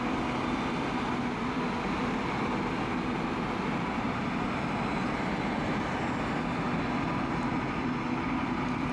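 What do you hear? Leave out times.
Claas Jaguar 870 forage harvester chopping maize, with a Fendt tractor and silage trailer running alongside.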